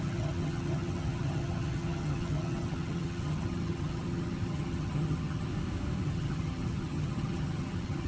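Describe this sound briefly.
Cabin noise of a Boeing 777-300 taxiing, heard inside the cabin by the wing: a steady low rumble from the engines and the aircraft rolling along the taxiway.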